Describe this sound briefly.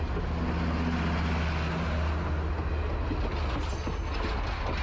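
Railway passenger coaches rolling past close by: a steady low rumble with the wheels clicking over the rails and a few brief high-pitched wheel squeals.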